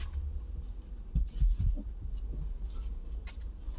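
A few light knocks and clicks of small parts being handled, spread out over a low rumble.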